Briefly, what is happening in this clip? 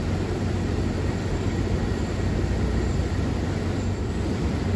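Airbus A350-1000's Rolls-Royce Trent XWB turbofan engines running steadily: a loud, even rushing noise with a low hum underneath.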